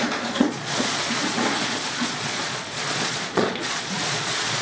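Clear plastic film rustling and crinkling as it is handled and pulled off a stainless steel kettle, with a few light knocks.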